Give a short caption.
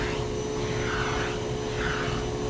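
Vacuum cleaner running steadily through a hose with a pet-grooming comb attachment.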